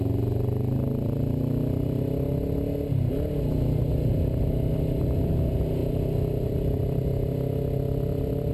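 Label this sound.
motorcycle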